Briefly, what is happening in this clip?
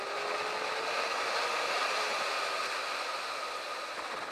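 Sport motorcycle engine heard from on the bike at speed.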